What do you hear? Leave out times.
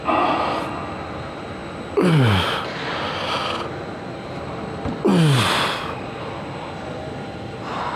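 A man groaning out loud with effort on each rep of a heavy, high-rep leg set.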